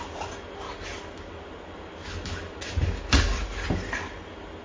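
A few scattered knocks and clunks of kitchen work at a chopping board as the cut pieces of milkfish are handled, the loudest about three and a half seconds in, over a faint steady hum.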